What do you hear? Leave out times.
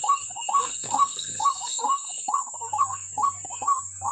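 White-breasted waterhen calling.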